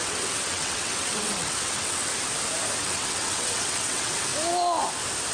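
Waterfall rushing steadily, a dense even roar of falling water. A brief low voice sound comes about one and a half seconds in, and a louder short rising-and-falling vocal exclamation about four and a half seconds in.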